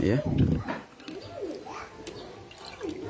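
Hands squeezing and stirring wet, blended spinach pulp in water in a plastic bucket, with soft splashing and sloshing. Faint cooing calls come and go in the background.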